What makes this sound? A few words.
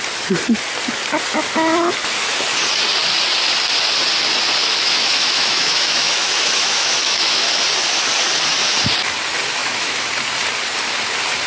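animal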